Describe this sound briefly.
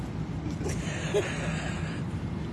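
Steady low drone of an airliner cabin, engine and air-system noise.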